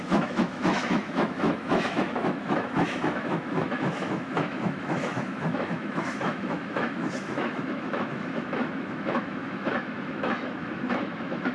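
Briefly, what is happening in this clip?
Steam locomotive chuffing from a Hornby BR Standard Class 2MT model hauling a long goods train.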